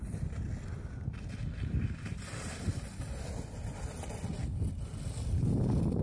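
Wind buffeting the phone's microphone on open ice: a low, gusting noise that rises and falls and grows louder near the end.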